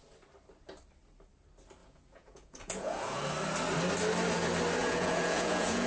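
Vintage Hoover upright vacuum cleaner switched on almost three seconds in, after a few faint handling clicks: the motor whines up to speed, rising in pitch, then runs steadily and loudly.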